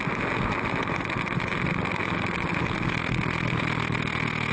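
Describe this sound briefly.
Ducati 1098S L-twin engine running steadily at road speed, its note shifting only slightly, with wind rushing over the tail-mounted camera.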